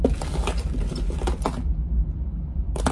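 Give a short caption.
Metal costume jewelry being handled and sorted: chains, pendants and charms clink and rattle in short spells of clatter, several times over, above a steady low hum.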